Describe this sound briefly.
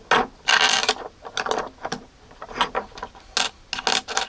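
Plastic LEGO bricks being handled and pressed together: irregular sharp clicks and short clattering rattles.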